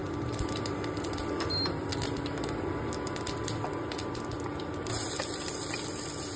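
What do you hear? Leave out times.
Whole spice seeds sizzling in hot oil in a kadai, with many small crackles and pops.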